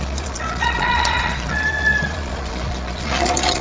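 A domestic fowl calling: a short high-pitched call about half a second in, followed by a thinner whistling note, then another call starting near the end.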